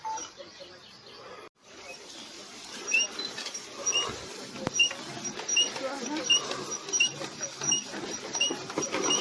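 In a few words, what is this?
hand crank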